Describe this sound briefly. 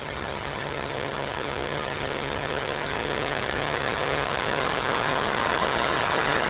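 Volvo diesel truck pulling a three-axle semi-trailer, driving slowly past.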